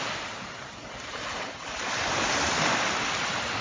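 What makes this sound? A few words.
surf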